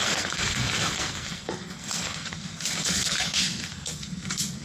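Footsteps pushing through dense forest undergrowth: leaves and stems rustling, with twigs snapping and cracking underfoot several times, the loudest crack about three and a half seconds in.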